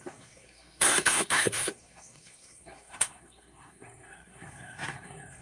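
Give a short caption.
Compressed air hissing out of a home-made silent air compressor in about four short, loud blasts, with faint bird chirps in the quiet between.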